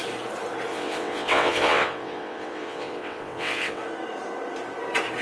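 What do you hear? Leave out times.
Frozen banana pieces being picked out of a plastic ice cube tray and put into a plastic sandwich bag: plastic rustling and light clicks.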